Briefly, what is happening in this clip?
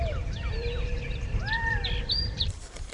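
Birds singing, a string of short whistled chirps and calls over a low rumble.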